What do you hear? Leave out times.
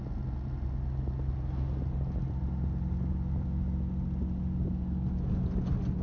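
Inside a moving car's cabin: a steady low humming drone, the 'mmm' sound, over the road noise, with a few small clicks. It comes from the rear left wheel, which the mechanic takes for a worn rear wheel bearing.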